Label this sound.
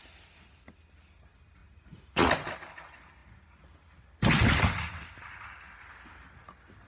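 gunshot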